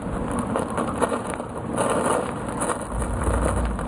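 Pine sap burning in a tea light holder in the rain, sizzling and crackling steadily as raindrops hit the melted sap, with rain patter around it. A low rumble comes in near the end, and the sound cuts out briefly just before the end.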